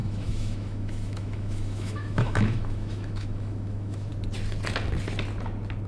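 Paper and card handling: a few brief rustles and taps as a folded paper leaflet and card sleeve are lifted out of a smartphone box and unfolded, over a steady low hum.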